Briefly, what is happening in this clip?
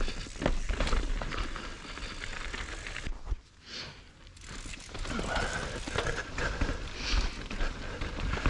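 Mountain bike descending a wet dirt trail at speed: tyres rolling and clattering over the ground with rapid knocks and rattles from the bike, over a steady rush of wind on the microphone.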